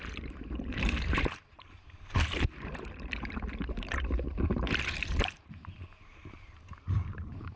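Water gurgling, sloshing and rushing over an action camera as a kayak goes under and is rolled back upright. It comes in several loud surges with quieter gaps between.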